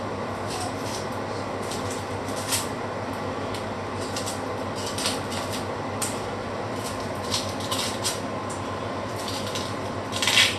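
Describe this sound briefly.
Onions being peeled by hand with a small knife: scattered short scrapes and crackles of the blade and dry onion skin.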